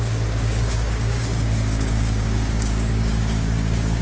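Heavy tropical downpour pouring steadily onto a street and flooded road, with a steady low mechanical hum underneath.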